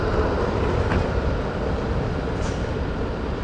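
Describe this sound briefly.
City street ambience with a steady low traffic rumble.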